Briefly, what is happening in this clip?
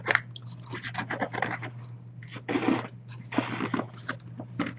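Palette knife scraping modeling paste across a stencil on a canvas, in a series of short, faint strokes.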